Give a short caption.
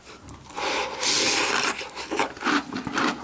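Crunchy chocolate cereal in milk being chewed.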